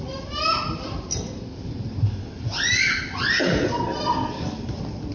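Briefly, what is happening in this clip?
A young child's high-pitched voice: several short squeals and calls.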